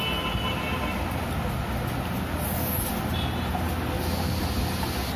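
A steady low rumble of background noise, with no clear foreground sound standing out of it.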